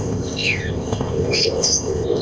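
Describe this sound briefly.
Small birds chirping and calling in quick, scattered notes throughout, over a steady faint hum that slowly falls in pitch.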